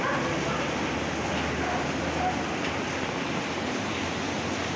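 Steady rain falling, an even continuous hiss with no let-up.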